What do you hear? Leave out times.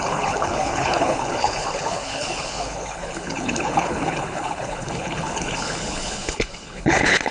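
Underwater sound on a scuba dive.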